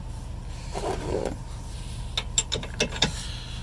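Aluminium hitch shank shifting in a steel trailer-hitch receiver: a short scrape about a second in, then several light metal clicks and knocks as the hitch is settled and the hitch pin is fitted.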